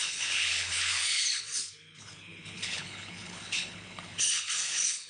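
Power saw cutting an aluminium window section: a loud, high whining hiss that stops about one and a half seconds in. The motor then keeps humming lower for a couple of seconds, and a few sharp knocks follow near the end.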